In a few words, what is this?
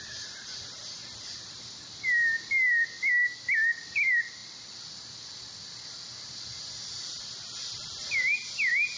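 thrush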